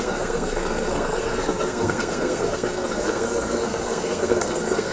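Steady rushing hiss of a gas stove burner at medium flame under a covered aluminium pot of simmering curry.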